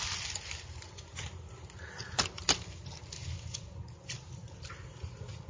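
Rustling of brush and leaf litter as someone pushes through swamp undergrowth on foot, with a few sharp twig snaps, two of them close together near the middle.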